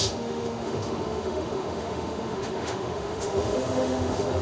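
Water hissing from a hand-held rinse hose sprayed over a dog in a stainless-steel grooming tub, cutting off under half a second in. A steady machine hum goes on underneath, with a few faint clicks.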